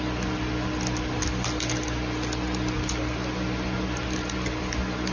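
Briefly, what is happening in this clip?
Foil trading-card booster pack being handled and squeezed in the hands: faint crinkles and a few soft clicks over a steady low hum.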